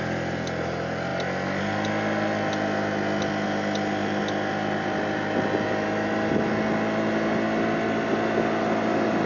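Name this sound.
scooter engine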